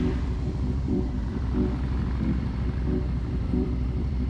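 Harley-Davidson touring motorcycle's V-twin engine running steadily at low speed, a deep continuous rumble as the bike rolls slowly.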